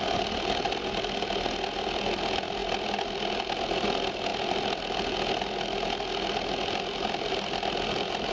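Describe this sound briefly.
Tamiya Ford F350 RC truck's electric motor and gearbox whining steadily as it drives, heard from a camera mounted on its body.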